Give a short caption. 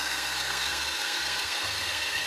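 Benchtop bandsaw cutting through plywood.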